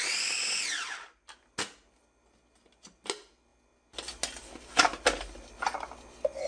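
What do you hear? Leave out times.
KitchenAid 5-cup food chopper's motor pulsed about fifteen times, chopping whole garlic cloves.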